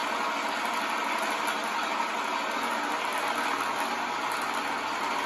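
GT Power engine sound box in an electric RC Corsair playing a simulated aircraft engine idling steadily through its onboard speaker.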